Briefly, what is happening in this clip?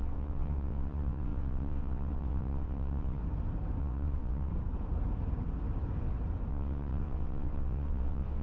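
Steady low rumble of a car cruising at highway speed: tyre and road noise with engine, unchanging throughout.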